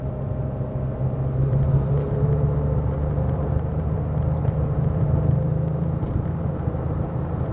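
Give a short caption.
Porsche 996 GT2's twin-turbo flat-six heard from inside the cabin, over road and tyre noise.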